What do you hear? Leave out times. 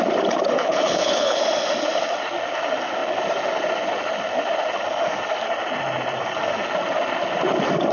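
Scuba regulator breathing heard underwater.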